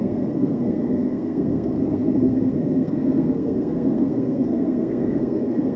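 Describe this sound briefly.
Steady rush of wind and tyre noise from an electric bike riding along a paved street, with a faint steady high whine.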